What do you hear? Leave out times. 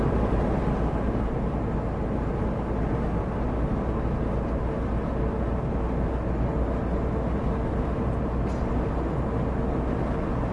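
Inside the cab of a DAF XF105.460 truck on the move: the six-cylinder diesel's steady drone with road and tyre noise and a steady hum.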